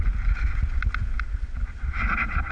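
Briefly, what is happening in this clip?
Mountain bike descending a rough forest trail: a steady rumble of wind and riding on the camera's microphone, with frequent clatter and knocks from the bike over the ground.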